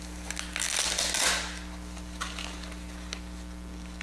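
Plastic packaging rustling with a few sharp clicks for about a second, near the start, as bagged cables and unboxed items are handled, then a couple of faint ticks. A steady low hum runs beneath.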